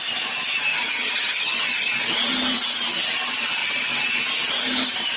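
Belt grinder running with a 52100 bearing-steel knife blade pressed against the abrasive belt: a steady grinding hiss with a whine that slowly rises and falls in pitch.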